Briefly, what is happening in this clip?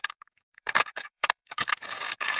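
Hammer tapping a wood chisel in a run of short, sharp knocks, chipping out the wood left in a drilled hole in a wooden block.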